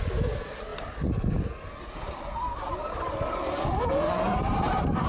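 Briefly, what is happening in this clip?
Dirt bike engine revving up and down as it rides the track, its pitch rising and falling several times.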